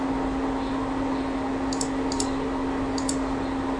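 Computer mouse clicks: one click at the start, then three more between about two and three and a half seconds in, over a faint steady electrical hum.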